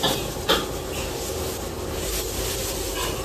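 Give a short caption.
Gurame (giant gourami) deep-frying in a large wok of hot oil: a steady sizzle and bubbling as the fish is moved with metal tongs. A few sharp clicks cut through.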